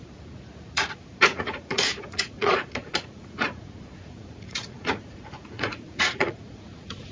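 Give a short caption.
Plastic LEGO bricks clicking and clattering as pieces are picked from a loose pile and pressed together onto a brick plate.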